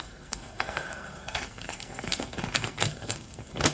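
Clear plastic cover film on a diamond-painting canvas crinkling and crackling as a hand smooths it down, pressing the adhesive back after air pockets were popped. It is a run of irregular small clicks, with a louder one near the end.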